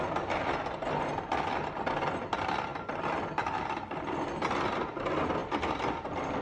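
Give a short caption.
Antique hand-cranked apple grinder of a cider press being cranked, its flywheel, gears and wooden grinder turning with a continuous rapid, even clatter and rubbing of wood and metal. It is running empty, freshly oiled, in a test run after its restoration.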